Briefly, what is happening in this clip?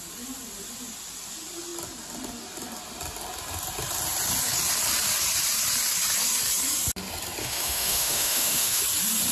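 N-gauge model train of the Tsubame running on plastic track: the whir of its small motor and the hiss of its wheels on the rails swell and fade several times as it passes close by. The sound changes abruptly at a few points.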